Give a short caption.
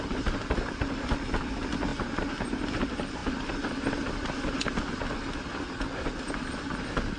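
Mountain bike rolling fast down a dirt singletrack: steady rumble of the knobby tyres on packed dirt, with many small rattles and clicks from the bike over bumps.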